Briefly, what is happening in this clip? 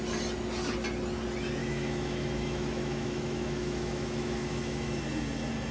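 Citizen K16E VII CNC Swiss-type lathe running, a steady machine hum with several motor tones.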